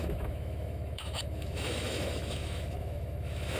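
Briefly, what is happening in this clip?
Steady low engine hum, with intermittent rustling of plastic, clatter and sharp knocks as a recycling bin's plastic lid is lifted and bags and scrap inside are handled.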